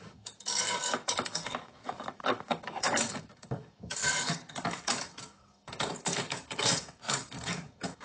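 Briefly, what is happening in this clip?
Rapid clicks, taps and metallic rattles of a drum's metal hoop and hardware being handled and fitted, mixed with workshop handling of wood.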